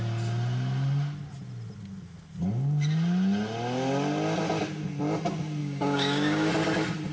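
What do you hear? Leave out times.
BMW E30 Touring's engine revving hard during a burnout, its rear tyres spinning and squealing on the asphalt.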